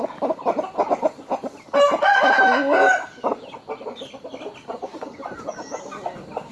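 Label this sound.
rooster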